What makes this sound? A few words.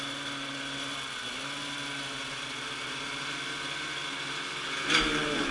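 dirt bike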